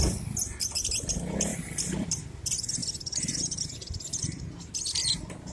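A flock of caged budgerigars chattering and chirping all at once, a dense unbroken stream of short high chirps.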